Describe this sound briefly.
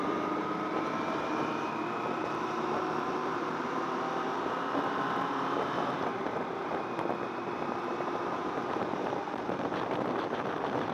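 Yamaha inline-four sportbike engine heard from the rider's position.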